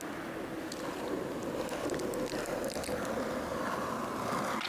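Skateboard wheels rolling over rough concrete, a steady gritty noise with small ticks of grit, then one sharp clack of the board near the end.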